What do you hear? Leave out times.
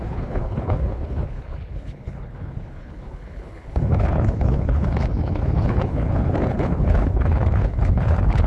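Wind buffeting the microphone and road noise from a moving vehicle, a steady rumble throughout.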